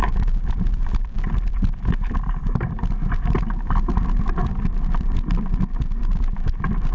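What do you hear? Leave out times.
Mountain bike riding over a rough dirt trail: tyres rolling and the bike rattling.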